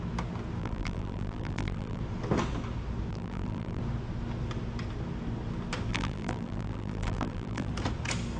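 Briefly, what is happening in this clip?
Scattered clicks, knocks and rattles of circuit boards and plastic parts being handled and pulled out of a dismantled microwave oven, over a steady low hum.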